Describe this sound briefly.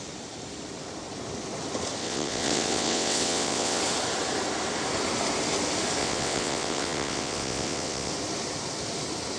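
Ocean surf washing and breaking, a steady rushing noise.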